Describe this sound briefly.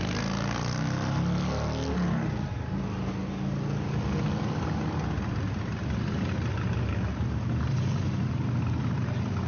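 Classic and hot-rod cars driving slowly past one after another, their engines running with a deep, loud exhaust note.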